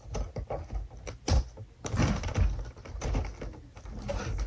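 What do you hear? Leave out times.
Doll packaging being cut and worked open.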